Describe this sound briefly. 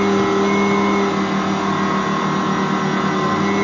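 Ankarsrum 6230 stand mixer's motor running steadily under load as it turns the bowl and kneads a stiff bread dough, a constant hum with a slight waver.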